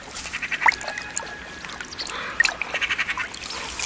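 Wild birds chirping, with short chirps and quick buzzy trills, one chirp rising sharply about a second in. Under them, a brown bear laps water at the pond's edge with small splashy clicks.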